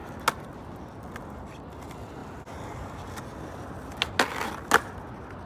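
Skateboard on smooth pavement: a hard clack as the board lands just after the start, a lighter clack half a second later, and the wheels rolling. Near the end come another tail pop, a short scrape and a sharp clack as the board comes down again.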